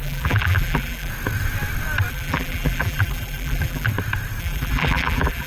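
Low wind rumble on the microphone, with scattered sharp clicks and knocks from abseiling gear and handling, including a quick cluster about five seconds in.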